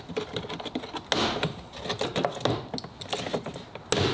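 Plastic interior trim panel in a Ford Bronco's cargo area being pulled off by hand: scattered clicks and scrapes as its clips pop free, with louder snaps about a second in and near the end.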